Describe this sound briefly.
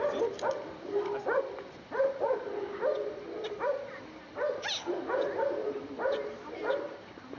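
Dog whining and yipping in quick, repeated short calls, sped up so they sound high and hurried.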